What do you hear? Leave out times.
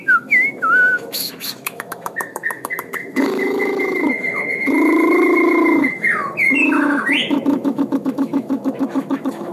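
Caged magpie and black-throated laughingthrush whistling and calling: varied clear whistled phrases and gliding notes, with rapid rattling trills.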